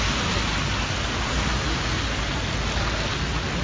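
Steady hiss of city street traffic, with tyres running on a wet, slushy road, over a low rumble.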